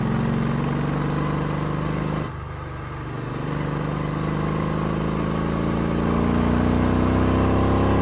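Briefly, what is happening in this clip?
Royal Enfield Interceptor 650's parallel-twin engine, breathing through aftermarket exhausts, pulling up through the revs and falling off again several times as the rider works the throttle and gears.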